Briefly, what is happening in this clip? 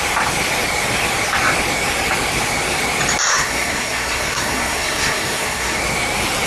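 Glassware and a plastic wash bottle handled on a tiled bench.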